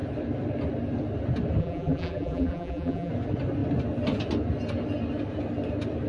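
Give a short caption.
A vehicle's engine drones steadily as it carries riders along.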